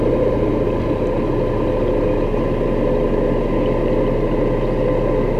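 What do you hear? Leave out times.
Steady motor drone heard underwater through a camera housing, with a constant hum and no change in pitch, typical of a boat engine running during an underwater video transect.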